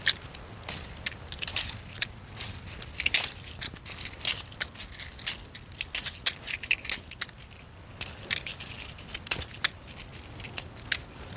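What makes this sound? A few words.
dry seed pods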